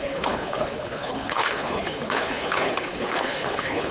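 Five or six sharp, irregularly spaced smacks of a paddleball struck by paddles and hitting a wall, with background chatter of players.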